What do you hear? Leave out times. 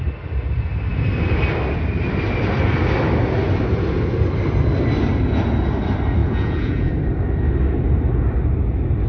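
Boeing 767-300ER's twin jet engines on departure.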